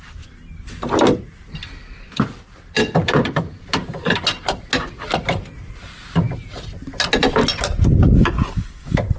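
A wrench working on a John Deere 8360R tractor's engine during an engine oil change: irregular sharp metallic clicks and clinks, with a longer, louder noise about seven and a half seconds in.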